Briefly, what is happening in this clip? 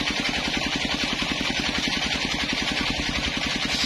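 Engine-driven homemade circular saw bench running with a fast, even engine beat.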